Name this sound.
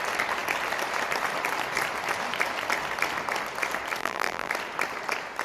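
audience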